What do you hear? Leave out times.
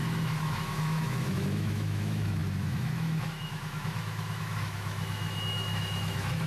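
Nissan 240SX's turbocharged KA24DE 2.4-litre four-cylinder engine idling, its idle stepping up and down in pitch. It runs a little rough while still warming up, which the owner puts down to a misfire and a suspected leak in the exhaust or the intake couplers.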